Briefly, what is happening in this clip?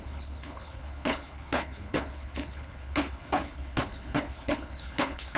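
Wooden pestle pounding chilies on a wooden cutting board: a couple of separate knocks.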